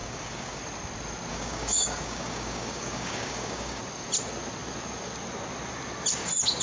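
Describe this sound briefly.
Japanese tit singing.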